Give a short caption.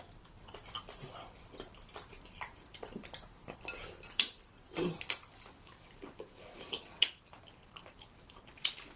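Close-miked wet eating: chewing and lip smacking on rotisserie chicken and vegetables dipped in cheese sauce, eaten by hand, with many sharp clicks and the odd clink against a glass bowl.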